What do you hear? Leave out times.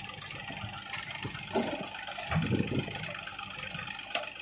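JCB 3DX backhoe loader's diesel engine running steadily as it works.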